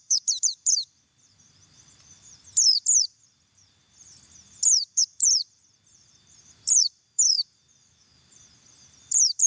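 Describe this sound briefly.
Buxtoni white-eye (pleci) giving its double call.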